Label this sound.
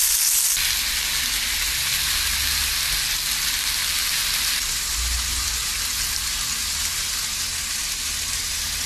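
frying meat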